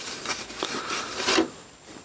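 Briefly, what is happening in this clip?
Wet paper towel rubbing over a thin clear Lexan RC car body, stripping off its old paint: soft rustling and crinkling of the towel and flexing plastic shell.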